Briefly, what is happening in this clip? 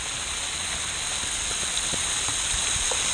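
Waterfall spray falling like rain: a steady hiss of water coming down from a tall, thin fall. It grows gradually louder, with a few faint ticks.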